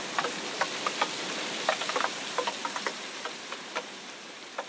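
Rain falling onto a shallow puddle over grass: a steady hiss with many separate drops splashing distinctly into the water, growing fainter in the last couple of seconds.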